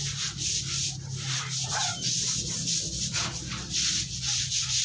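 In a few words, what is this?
broom scrubbing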